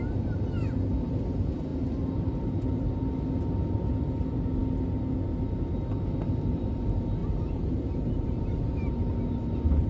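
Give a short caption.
Airliner cabin noise on landing: a steady drone of jet engines and airflow with a few held tones.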